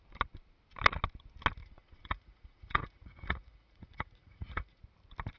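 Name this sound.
footsteps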